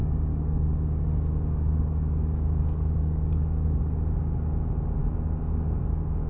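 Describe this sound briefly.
Car engine and road noise: a steady, unchanging drone with a strong low hum as the car pulls up a long, steep grade under sustained load.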